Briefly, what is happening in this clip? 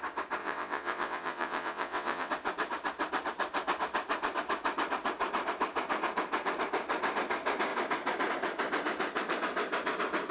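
Steam whistle of the narrow-gauge D&RGW K-36 2-8-2 #482, blowing long chime blasts with short breaks, the signal for a grade crossing.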